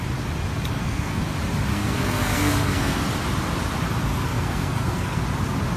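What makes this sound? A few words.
traffic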